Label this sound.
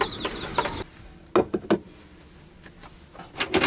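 insects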